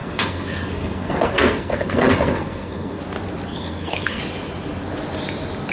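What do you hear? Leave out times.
Baking-prep sounds.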